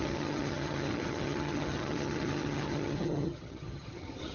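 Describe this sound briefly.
Automatic tunnel car wash machinery running, a steady mechanical din with a constant hum.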